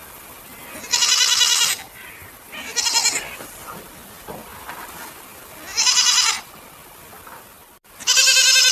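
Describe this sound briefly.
Goats bleating.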